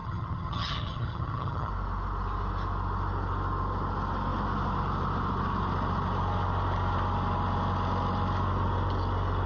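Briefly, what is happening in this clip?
Oliver farm tractor's engine running steadily at idle.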